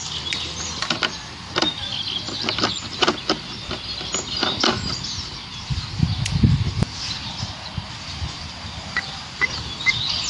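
Scattered sharp plastic clicks and taps from handling a petrol brush cutter's fuel tank cap and engine housing, with a soft rumbling handling noise about six seconds in and again near the end.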